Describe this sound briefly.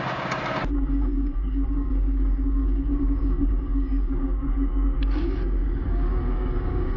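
Diesel engine of a tracked Strela-10 air-defence vehicle running steadily.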